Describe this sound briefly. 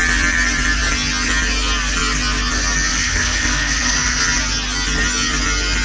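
Electric hair clippers buzzing steadily as they cut short hair at the back of the head.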